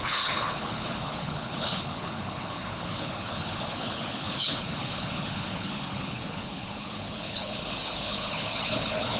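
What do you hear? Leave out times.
Heavy diesel trucks running and driving past, a steady engine drone, broken by about six short sharp bursts spread through it.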